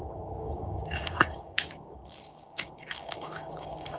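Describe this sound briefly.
Glitter slime crackling and popping as hands squeeze and press it, a dense run of sharp clicks and snaps.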